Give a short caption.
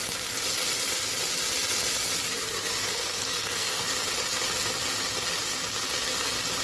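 Freshly washed mustard, spinach and fenugreek leaves sizzling steadily in hot mustard oil in a pressure cooker. The water on the wet greens hisses as it meets the oil.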